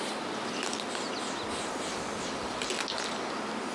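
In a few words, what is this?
ambience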